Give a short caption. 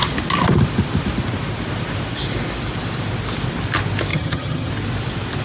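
Scattered small clicks and taps of hands handling wires and small plastic parts on an RC car chassis, with a few sharper knocks.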